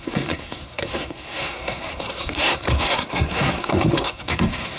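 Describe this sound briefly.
Cardboard Elite Trainer Box being handled as its Player's Guide is slid out: scattered light taps, scrapes and rustles of card.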